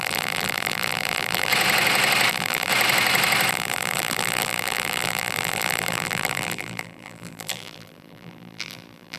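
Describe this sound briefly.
ZSK multi-needle embroidery machine stitching.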